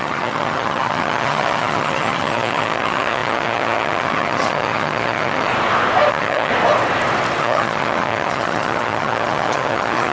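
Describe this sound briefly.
A few short dog barks over steady background noise.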